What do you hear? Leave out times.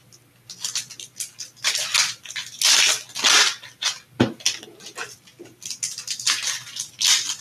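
Hockey card packs and cards handled by hand: foil pack wrappers crinkling and tearing, and cards sliding against each other, in about five bursts of rustling with short pauses between.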